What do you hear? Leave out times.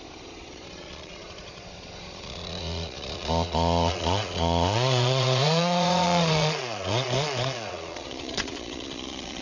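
Stihl two-stroke chainsaw revving up and dropping back to idle, again and again.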